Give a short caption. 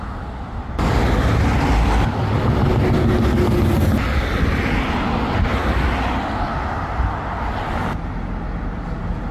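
Road traffic on a city boulevard, with cars passing.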